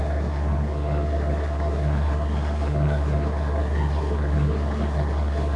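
Small tiller-steered outboard motor running steadily at cruising speed, driving a small open boat along.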